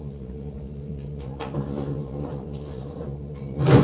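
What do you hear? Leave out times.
Mercedes-Benz garbage truck with a Faun Rotopress body running steadily while bins are emptied into its rear hopper.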